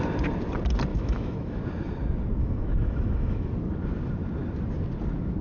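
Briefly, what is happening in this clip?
Wind buffeting the microphone on the open ocean, a steady low rumble.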